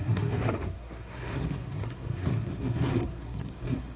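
Light scratching, rubbing and tapping of fingers handling a small sculpture close to the microphone, in short irregular bits.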